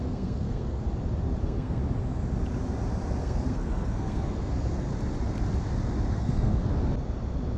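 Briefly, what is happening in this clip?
Strong wind blowing across the microphone, a steady low rushing and buffeting.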